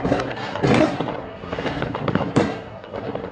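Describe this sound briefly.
Aerial fireworks going off in quick succession.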